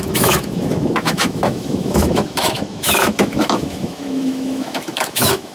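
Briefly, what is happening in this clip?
Irregular sharp clicks and knocks of hand work on wooden shed door hardware, fitting and working the door bolts.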